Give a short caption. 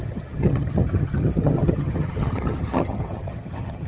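Jeep Wrangler Unlimited on oversized off-road tires crawling slowly over rock: a low, steady engine rumble with wind on the microphone, broken by a series of knocks and crunches as the tires and suspension work over rock and loose stones.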